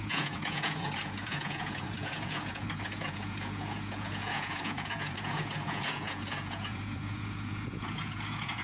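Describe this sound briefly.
JCB 3CX backhoe loader's diesel engine running steadily while the backhoe bucket scrapes and crunches through rocks and earth.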